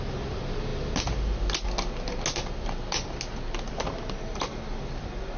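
Sharp metallic clicks and clacks, about seven spread irregularly, as a hand works the clamp latch on a bus's metal engine cover.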